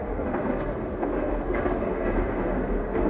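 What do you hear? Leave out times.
A train crossing a railway bridge over a river.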